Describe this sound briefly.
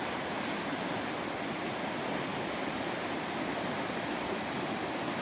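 Fast river water rushing over rock ledges in whitewater rapids, a steady, even rush with no pauses.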